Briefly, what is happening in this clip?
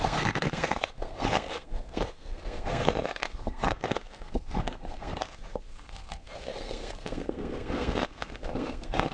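Close-miked crunching and chewing of matcha-dusted shaved ice, a dense run of sharp crackles and crunches.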